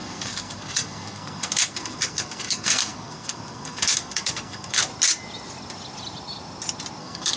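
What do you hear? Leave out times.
Steel trivet bars being slotted into a folding 180 Tack camp stove: irregular light metallic clicks and clinks.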